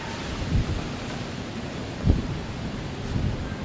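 Steady hiss of background noise, with a faint thump a little over two seconds in.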